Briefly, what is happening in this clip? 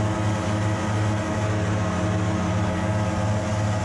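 Several gas-powered backpack leaf blowers running together while blowing leaves, a steady engine drone over a rush of air.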